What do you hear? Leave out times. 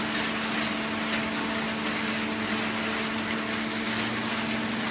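Fully automatic horizontal hydraulic baler running: a steady hum from its motor and hydraulic pump over a continuous mechanical noise.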